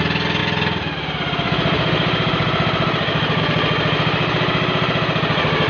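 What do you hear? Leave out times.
A small boat engine running steadily.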